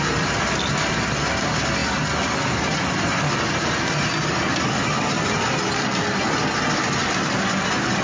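Medals clinking and sliding on the playfield of an Arabian Jewel medal pusher machine, with scattered sharp clicks over a steady, dense background din.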